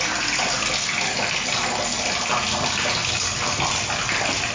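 Water leaking through the ceiling, splashing steadily onto the flooded office floor and into a plastic bucket.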